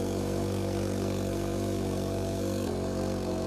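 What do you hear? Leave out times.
Mini striker portable fire pump's small four-stroke engine running steadily under load, pumping water, with the fuel valve shut off so that it burns the remaining fuel out of the carburettor.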